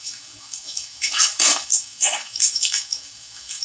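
Spatula stirring and scraping chopped onion and green chillies frying in mustard oil in a kadhai: a run of irregular scraping strokes, the loudest about one and a half seconds in.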